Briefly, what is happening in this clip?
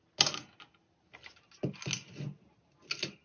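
Irregular clicks, taps and knocks of small wooden parts being handled and fitted together, with light rustling in between.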